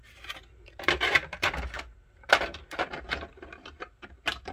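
Irregular clicks and knocks of a 3D-printed plastic cover being set down and fitted over an Enigma machine replica's rotor mechanism. The loudest knock comes about two and a half seconds in.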